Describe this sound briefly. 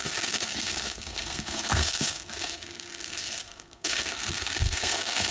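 Tissue paper rustling and crinkling as it is handled inside a cardboard box.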